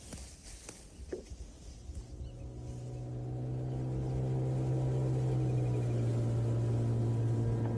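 Reed stalks crackling and snapping as they are pulled by hand. Then a steady engine hum fades in over a couple of seconds and holds an even pitch.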